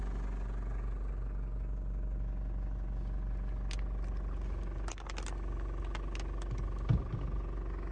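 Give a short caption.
Mitsubishi Delica Star Wagon's turbo-diesel engine idling steadily, with a few short clicks and knocks over the top.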